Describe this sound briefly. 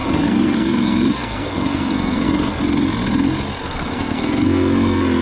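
Off-road motorcycle engine being worked on and off the throttle.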